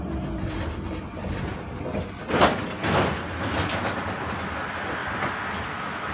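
Inside a GT6N tram running along the track: a steady rumble of wheels and running gear, with two louder knocks about two and a half and three seconds in.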